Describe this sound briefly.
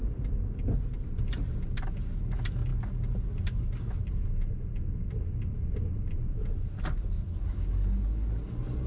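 Car driving on a dry paved road: a steady low rumble of engine and tyres.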